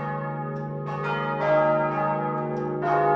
essen, old catholic church, bells
The new bells of the old catholic church also known as Friedenskirche recorded directly in the bell tower.
Projekt - Klangpromenade Essen - topographic field recordings and social ambiences